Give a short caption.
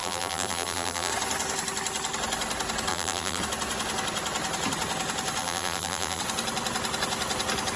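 Dürkopp Adler heavy-duty sewing head of an automatic CNC belt-sewing machine stitching at speed, a fast steady mechanical rhythm.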